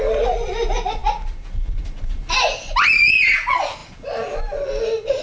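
A small child laughing in long high-pitched runs, with a shrill squeal about two and a half seconds in.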